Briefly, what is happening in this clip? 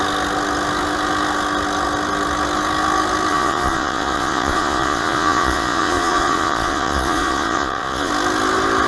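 Off-road vehicle's engine running as it is ridden over a rough dirt track, the revs rising and falling again and again.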